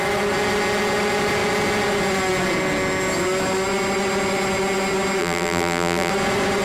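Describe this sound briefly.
Motors and propellers of a model C-124 Globemaster aircraft in flight, heard from a camera mounted on board: a steady, multi-toned drone with a thin high whine.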